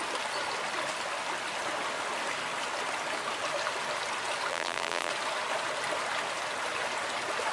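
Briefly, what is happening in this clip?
Small rocky forest stream running steadily over stones.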